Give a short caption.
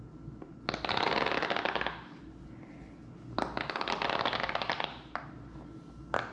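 Giant silicone pop-it fidget toy having its bubbles popped.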